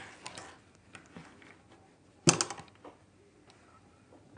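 Cloth rustling as a garment is gathered and smoothed by hand, with scattered light clicks and one sharp clack about two and a half seconds in.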